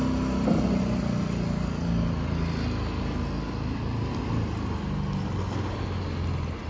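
Small outboard motor on a fishing boat running steadily as the boat passes, fading near the end.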